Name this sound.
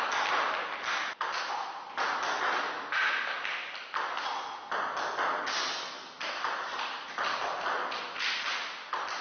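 table tennis ball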